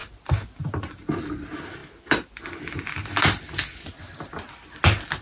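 Clear plastic film on a small cardboard box being slit with a knife and pulled at: irregular crackling and rustling with several sharp snaps, the loudest about three and a half and five seconds in.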